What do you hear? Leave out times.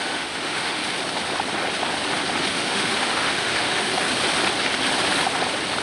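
A flock of sheep bleating, many calls one after another and overlapping.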